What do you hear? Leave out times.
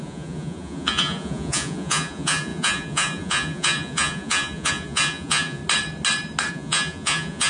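Hand hammer striking red-hot coil-spring steel on an anvil, forging a knife blade.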